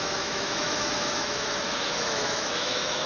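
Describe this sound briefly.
A hexacopter's six brushless motors (Multistar Elite 2204/2300KV) spinning Gemfan 5x3 three-blade props in flight: a steady, loud whine whose pitch wavers slightly, over a continuous rushing noise.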